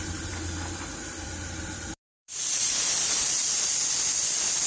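A low steady hum for about two seconds, then, after a brief break, a louder steady hiss of steam from a propane-fired live-steam locomotive.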